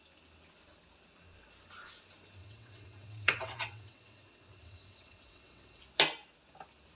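Kitchen clatter: a few sharp clicks and knocks of crockery, a cluster about three seconds in and a single loud one about six seconds in, then a few light ticks, over a faint low background.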